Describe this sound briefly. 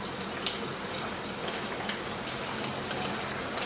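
Cubes of paneer sizzling in hot oil in a ceramic-coated frying pan.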